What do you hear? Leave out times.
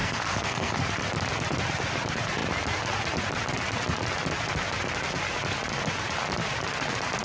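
Steady rain falling on forest leaves and branches: an even hiss of many close drops.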